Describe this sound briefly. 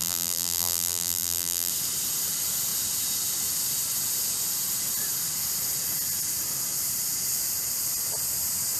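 A steady high-pitched hiss that never changes.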